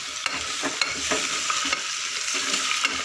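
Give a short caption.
Mutton pieces sizzling as they fry in oil in a pressure cooker, with a steel ladle scraping and clinking against the pot as it stirs them. The sizzle is a steady hiss, broken by frequent short scrapes and knocks of the ladle.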